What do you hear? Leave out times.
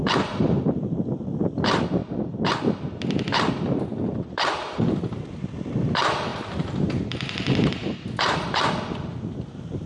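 Airsoft guns firing.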